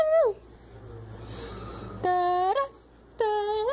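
A baby's high-pitched vocal calls, three short held notes: one at the start that falls away about half a second in, one a little after two seconds, and one near the end.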